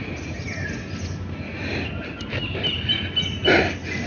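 Birds chirping over a steady low outdoor background, with one short, louder sound a little before the end.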